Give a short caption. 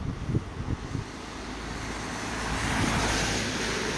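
Cars driving past on a wet road, their tyres hissing on the wet asphalt. Each pass swells and fades.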